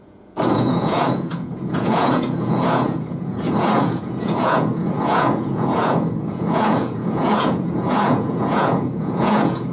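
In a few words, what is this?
car engine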